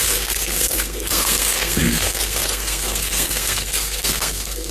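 Packaging crinkling and tearing as a small wrapped product is pulled open by hand: a dense run of crackles and rustles that thins out and grows quieter near the end.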